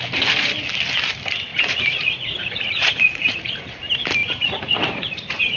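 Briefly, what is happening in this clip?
A flock of chickens in a wire-netted run.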